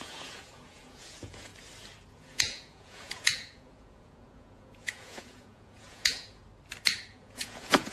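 Several short, sharp clicks at irregular intervals over a quiet room background, the loudest about two and a half seconds in.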